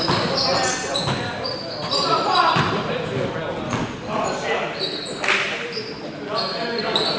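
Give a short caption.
Indoor basketball game: a basketball bouncing on the hardwood gym floor amid indistinct voices of players and spectators, echoing in the large hall.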